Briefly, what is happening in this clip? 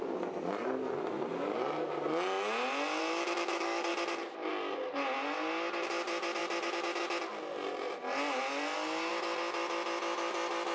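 BMW E36 coupe doing a burnout: the engine revs up and down several times over the hiss of the spinning rear tyres.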